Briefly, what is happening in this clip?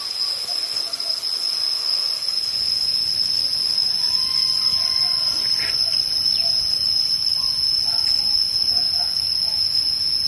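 Insects shrilling in a steady high drone.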